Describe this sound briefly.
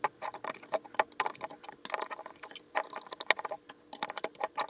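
Plastic LEGO bricks clicking and rattling as hands handle a build and press pieces onto it: many small, irregular clicks.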